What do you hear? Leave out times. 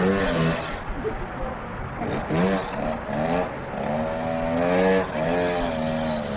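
Small dirt bike engine revving up and down several times as the rear wheel spins in wet grass, throwing up spray.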